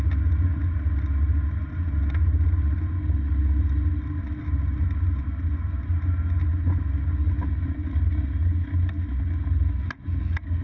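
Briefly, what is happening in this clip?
Golf cart driving along a paved road, heard from a camera mounted on the cart: a steady low rumble of wind buffeting the microphone and the cart's running noise.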